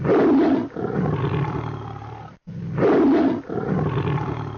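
Tiger roar played twice back to back, the same recording repeated. Each roar is loudest near its start, tails off more quietly over about two seconds and cuts off abruptly.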